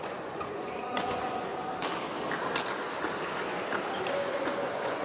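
Badminton rackets striking the shuttlecock in a doubles rally, a sharp crack about once a second, over a murmur of voices in the hall.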